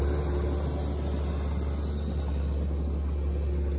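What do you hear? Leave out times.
Diesel engine of a John Deere logging machine running steadily.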